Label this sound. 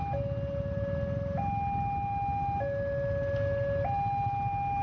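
level crossing alarm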